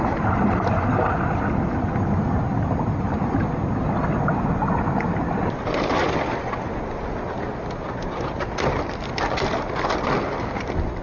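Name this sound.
twigs snapping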